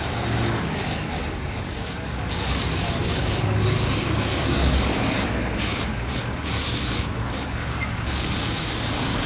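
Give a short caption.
Angle grinder buffing the rubber inside a tractor tyre's damaged sidewall: a continuous rough grinding noise with a low rumble, changing abruptly a few times.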